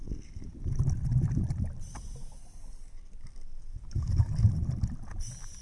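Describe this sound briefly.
Underwater scuba regulator breathing: a short high hiss on each inhale.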